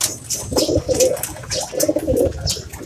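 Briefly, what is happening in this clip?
Racing pigeons cooing in their loft.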